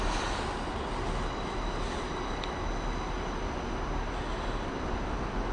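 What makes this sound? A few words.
camera shutter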